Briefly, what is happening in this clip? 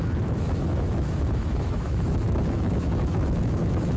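Rigid inflatable boat running at speed, its engine hum buried under heavy wind buffeting on the microphone and water rushing past the hull.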